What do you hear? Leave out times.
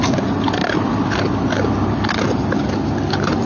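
Large dog crunching and chewing dry kibble from a plastic bowl, in irregular crunches with a few louder ones.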